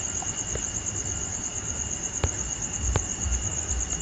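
Steady high-pitched insect trill, evenly pulsed and unbroken, with three faint clicks in the second half.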